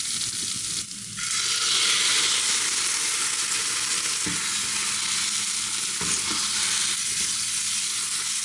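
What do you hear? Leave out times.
Onions and egg sizzling and frying in a ceramic-coated frying pan, stirred with a spatula.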